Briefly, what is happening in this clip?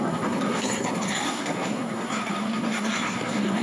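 Two dogs, a yellow Labrador and a small shaggy dog, play-fighting: panting and scuffling.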